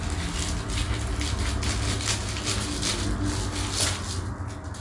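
Plastic mailer bag rustling and crinkling in the hands as it is handled and opened, in short irregular crackles.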